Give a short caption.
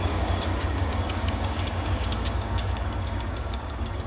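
Diesel locomotive running away down the line, its low engine rumble slowly fading as it recedes, with a scatter of light clicks from its wheels on the rails.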